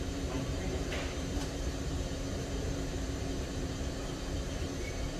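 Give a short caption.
A steady low rumble and hum with one constant tone running through it, like a running machine or ventilation.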